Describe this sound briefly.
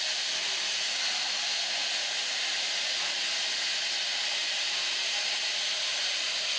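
Steam locomotives PB15 448 and AC16 221A passing at walking pace: a steady hiss of escaping steam over the rumble of wheels and rods.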